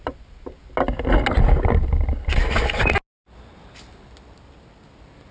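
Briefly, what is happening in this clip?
Shoes burning in a metal bucket, the fire crackling and popping.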